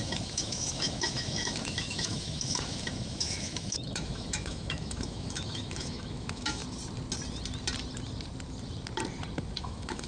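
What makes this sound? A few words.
frying food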